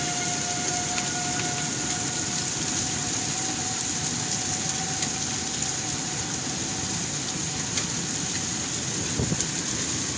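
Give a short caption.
Thunderstorm with heavy rain and strong wind, a steady rushing noise with a few brief louder hits.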